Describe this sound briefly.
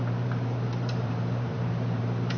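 A steady low machine hum with evenly spaced overtones, unchanging throughout.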